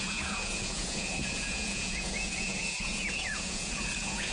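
Garden ambience: a steady high-pitched insect drone, with a few short, falling bird chirps scattered through it.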